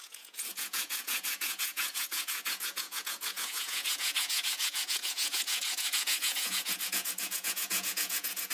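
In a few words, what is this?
wire brush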